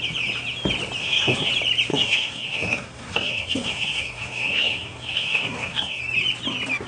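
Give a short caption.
A brooder full of young white Jumbo Cornish Cross meat chicks peeping continuously, a dense chorus of short high chirps. Scattered knocks.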